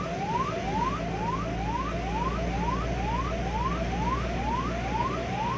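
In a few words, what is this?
ambulance siren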